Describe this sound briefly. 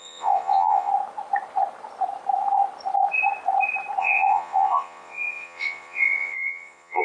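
Thick curry gravy boiling in a pan.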